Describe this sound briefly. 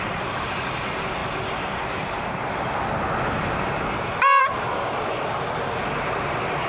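NSWGR 620/720 class two-car diesel railmotor approaching and running past.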